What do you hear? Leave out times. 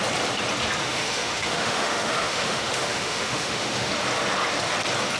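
A steady hiss like rain throughout.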